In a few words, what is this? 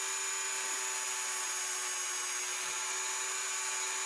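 rotary tool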